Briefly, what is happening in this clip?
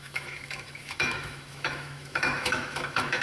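Metal clutch parts clinking and clicking in irregular knocks as a clutch disc and pressure plate are handled and set onto the flywheel, over a low steady hum.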